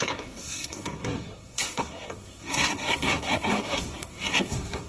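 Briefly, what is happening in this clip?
Wooden strips being handled and laid on plywood formwork: irregular knocks, taps and scraping rubs of wood on wood.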